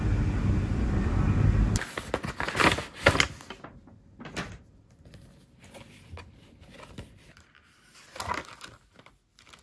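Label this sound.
packaging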